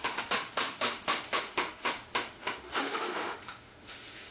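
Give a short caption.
Chef's knife chopping garlic on a cutting board.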